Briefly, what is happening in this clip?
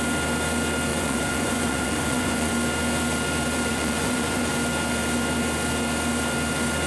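Steady machine drone: a constant hum and whine over an even rushing noise that does not change.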